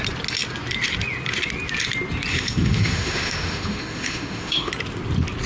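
Light metallic clicks and clinks of a spanner nipping up a spark plug in an old stationary engine's cylinder head, in scattered, irregular strokes.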